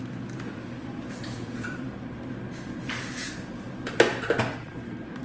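Dental treatment sounds over a steady low hum of dental equipment: a couple of short hisses of spray, then a quick cluster of sharp clicks of metal dental instruments about four seconds in.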